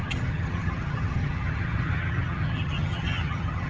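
A single sharp crack of a cricket bat striking the ball, heard just after the start over a steady low rumble.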